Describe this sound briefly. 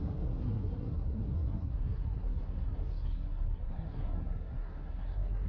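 Car driving slowly with low road and wind rumble on the microphone.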